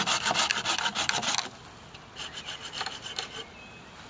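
Hand saw cutting through a bone-dry, dead ash branch in quick back-and-forth strokes. The sawing stops a little under two seconds in.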